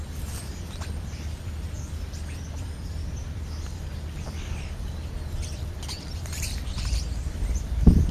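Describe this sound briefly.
European starlings calling while they feed at close range.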